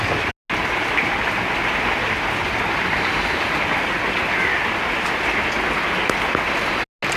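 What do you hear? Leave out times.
Heavy rain falling steadily on ground, puddles and palm foliage, an even hiss with a few sharper drip splashes.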